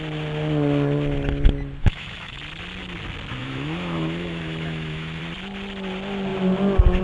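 Rally car engine revving up and down through gear changes on a gravel stage, its pitch rising and falling. Two pairs of sharp, loud cracks cut through it, about one and a half seconds in and again near the end.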